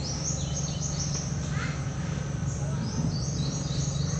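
Small birds chirping in quick, high-pitched notes, over a low steady hum.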